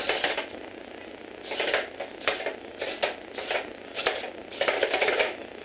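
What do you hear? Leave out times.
A small Lego Technic robot dog walking on a tabletop, driven by a Tomy Aero Spider toy motor through its plastic gear train.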